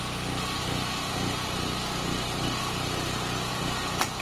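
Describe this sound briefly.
Portable generator engine running steadily.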